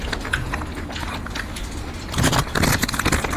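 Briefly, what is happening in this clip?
People eating ice cream close to the microphones: scattered bites and chewing.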